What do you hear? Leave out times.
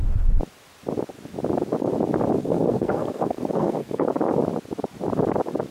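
Wind buffeting a camera microphone with a loud, low rumble.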